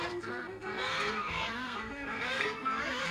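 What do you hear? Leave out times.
A flock of domestic geese honking, many calls overlapping one another without a break.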